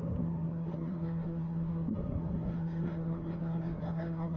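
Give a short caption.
A steady low hum, with a few sharp clicks.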